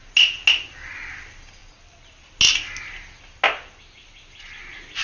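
Four sharp clicks of kitchen utensils, two close together near the start and two more about a second apart later, while salt and sugar are being added to the kadai. A soft rushing noise starts just before the end.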